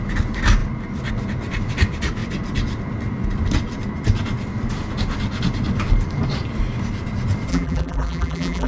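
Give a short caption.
Knife scraping and cutting on a cutting board while a softshell turtle is butchered.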